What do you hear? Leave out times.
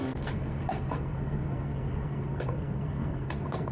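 A serving spoon lightly clicking and tapping against bowls and a clay pot as fried potato cubes and meat are spooned in.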